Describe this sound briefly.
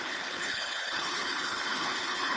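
Chester benchtop milling machine cutting the edge of a mild steel plate with an end mill.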